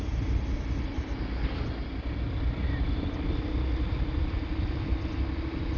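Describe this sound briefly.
Steady wind noise buffeting the microphone over the hum of a road vehicle's engine, running at cruising speed.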